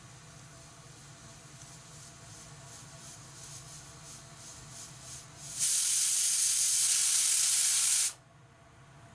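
Hawkins pressure cooker's pressure regulator weight sputtering in short puffs of steam that come faster and faster, then lifting to let out a loud, steady hiss of steam for about two and a half seconds before cutting off suddenly. This is the cooker venting at full operating pressure.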